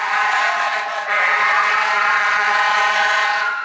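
Emergency vehicle siren wailing in slow falling and rising sweeps, with a loud, steady, pitched blast over it for about four seconds that cuts off near the end.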